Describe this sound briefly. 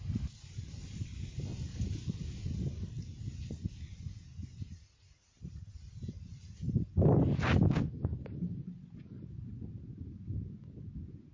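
Wind buffeting the microphone outdoors: uneven low rumbling gusts over a faint steady hiss.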